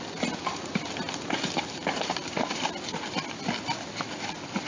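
Hooves of a walking horse fitted with EasyBoot Glove Back Country hoof boots, clip-clopping on a leaf-strewn dirt track as a string of sharp, irregular knocks.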